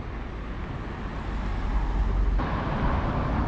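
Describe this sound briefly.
Street traffic: cars and a van driving past.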